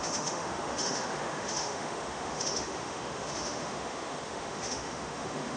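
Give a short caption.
A small bird chirping.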